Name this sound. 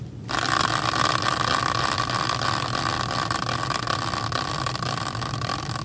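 caster wheel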